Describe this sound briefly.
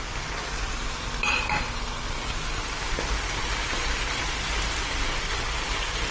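Lagos spinach sizzling in a hot pepper sauce in an enamelled pan as it is stirred with a wooden spoon: a steady frying hiss.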